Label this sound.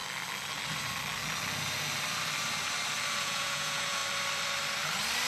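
electric drill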